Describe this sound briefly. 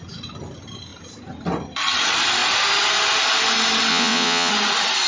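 Handheld electric circular saw cutting through a plastic drum.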